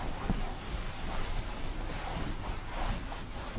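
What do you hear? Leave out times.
Whiteboard being wiped clean with a handheld eraser: quick, repeated rubbing strokes of the eraser pad across the board's surface.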